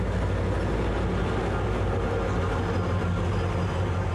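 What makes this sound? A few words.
passenger train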